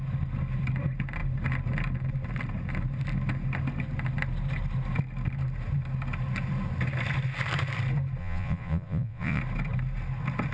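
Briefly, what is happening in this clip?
Steady rush of wind and water on a GoPro camera mounted on an A-Class catamaran sailing fast, with water spray hitting the camera and a deep rumble.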